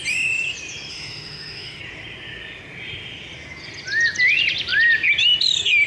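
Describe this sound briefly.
Songbirds singing.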